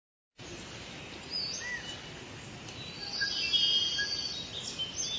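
Recorded jungle ambience: a steady background hiss with scattered bird chirps and whistles, starting about half a second in and tailing off near the end.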